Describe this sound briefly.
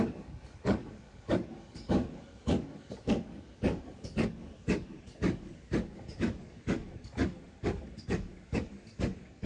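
GWR 5205 Class 2-8-0 tank engine's exhaust chuffing as it pulls away under steam, with a steady steam hiss.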